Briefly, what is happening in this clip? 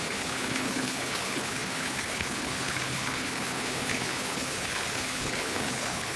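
Steady rush and splash of water spilling into a small rock-edged pond.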